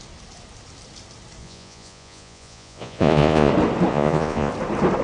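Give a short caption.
Steady rain falling.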